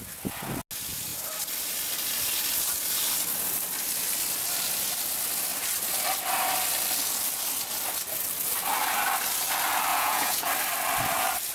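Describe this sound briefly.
Garden hose spray nozzle hissing steadily as its jet splashes onto potted plants and concrete.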